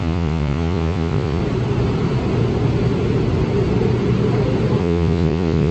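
Steady, loud low rumble heard from inside a 2006 AnsaldoBreda P2550 light rail car running along the line: wheels on rail and the running gear, with no breaks or sudden events.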